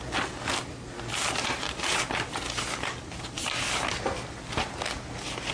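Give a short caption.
Kitchen clatter: utensils and dishes clinking and knocking in scattered, irregular clicks.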